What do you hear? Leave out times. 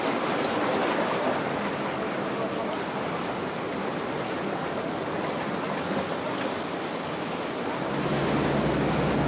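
Ocean waves and surf rushing, with wind buffeting the microphone.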